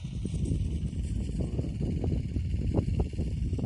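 Wind buffeting the microphone, a low, gusty noise that rises and falls unevenly throughout.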